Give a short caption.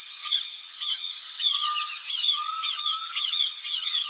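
A flock of whistling ducks calling.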